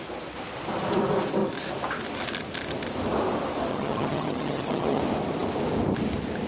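Heavy rain pouring down on the street and pavement, with a low rumbling that swells louder about a second in.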